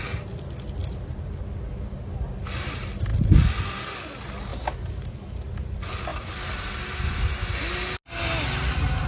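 Small electric motors of a Huina 593 radio-controlled toy excavator whining in short bursts that glide up in pitch and level off as the arm and bucket move, over a low rumbling noise. There is a thump about three and a half seconds in, and the sound cuts out for a moment near the end.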